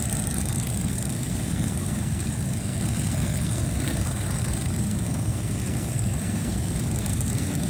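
Many large touring motorcycle engines running together as a line of bikes rolls slowly past: a steady, loud, deep sound with no break.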